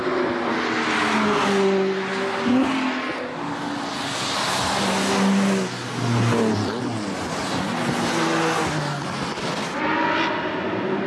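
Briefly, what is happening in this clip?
Race car engine accelerating hard up through the gears, growing louder as it nears. Its pitch climbs and drops back at each gear change, many times over.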